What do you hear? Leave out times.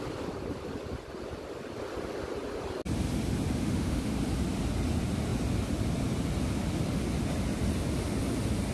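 Loud, steady rush of a waterfall and mountain stream pouring over rocks.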